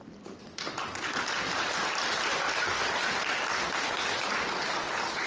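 Audience applauding, starting abruptly about a second in and carrying on as a dense patter of many hands clapping.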